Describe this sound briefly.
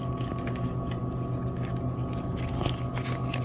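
Dixie Narco vending machine with a steady electrical hum, under scattered clicks and rattles as coins are fed into its coin slot.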